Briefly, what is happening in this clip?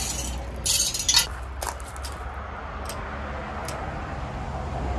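Small metal parts clinking as they are handled at a car's wheel hub while an alloy wheel is refitted.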